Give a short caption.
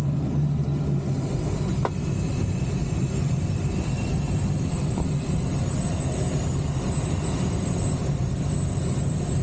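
Steady rumble of airflow around an ASK 21 two-seat glider's cockpit in flight.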